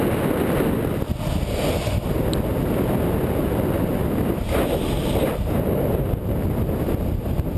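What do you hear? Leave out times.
Steady, loud wind rushing over a helmet-mounted action camera's microphone as a downhill skateboarder travels at speed on an asphalt road, with a few brief louder gusts.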